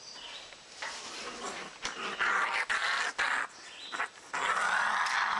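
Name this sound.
raccoon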